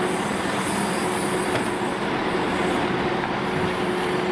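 Scania timber truck's diesel engine running as the truck pulls forward, a steady noise with a constant mid-pitched whine through it.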